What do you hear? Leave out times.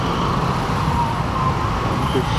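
Motorcycle engine running at low speed in slow, dense traffic.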